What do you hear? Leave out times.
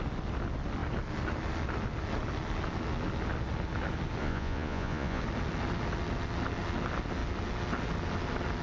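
Paramotor engine running steadily in flight, largely buried under heavy wind buffeting on the microphone.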